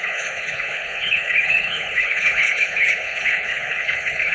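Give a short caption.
Nightingale singing.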